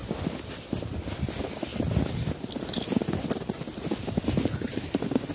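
Footsteps crunching in packed snow at walking pace, several people walking together.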